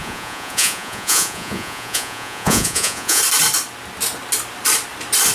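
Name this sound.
pegboard hooks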